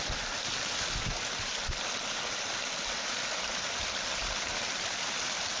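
Water gushing out of the open end of a disconnected micro-hydro supply pipe and splashing onto the ground, flushing debris out of the line. It runs steadily, with a few soft low thumps in the first two seconds.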